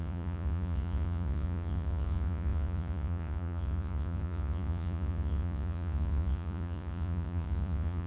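Outdoor ambience: a steady low rumble with scattered faint, short high chirps of small birds.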